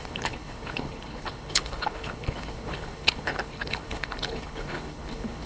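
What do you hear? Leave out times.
Biting and chewing a bone-in chicken wing: faint, irregular wet mouth clicks and smacks.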